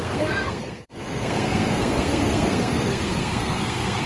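Steady rushing roar of the Niagara River's whitewater rapids, cutting out abruptly for a moment about a second in before carrying on evenly.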